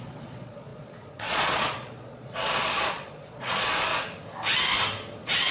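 A plastic toy car being pushed back and forth on tile by a baby macaque, its wheels and gears whirring in six short strokes that grow louder.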